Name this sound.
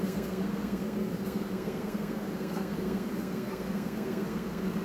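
subway train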